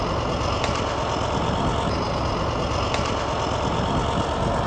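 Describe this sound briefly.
Steady, loud rushing of wind buffeting a handheld phone's microphone in the open, with a few sharp handling clicks.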